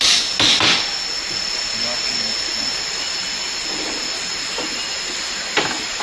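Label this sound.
hammering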